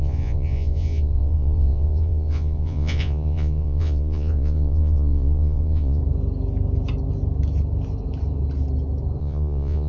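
A steady low rumble, with faint scattered ticks and scrapes of a paintbrush dabbing wet Satanite refractory slurry onto a forge's ceramic-wool lining.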